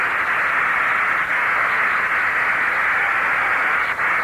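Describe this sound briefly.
A large crowd cheering in one steady, unbroken wash of sound, thin and band-limited through an old television recording.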